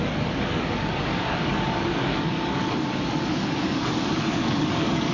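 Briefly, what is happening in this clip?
Machinery of a snack-food extrusion and frying line running, a loud, steady mechanical din.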